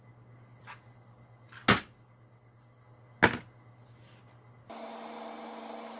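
Two sharp knocks about a second and a half apart as a small canvas block and a cardboard box of toothpicks are set down on a cardboard tray, with a lighter knock before them. About five seconds in, a steady electrical hum starts and continues.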